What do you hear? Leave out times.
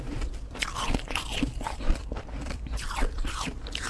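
Close-miked chewing and biting of powdery white freezer frost ice: a steady run of irregular, crisp crunches.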